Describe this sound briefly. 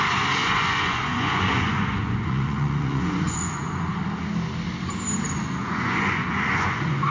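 Porsche 911 Carrera flat-six revving up and down hard through tight corners, with tyres squealing.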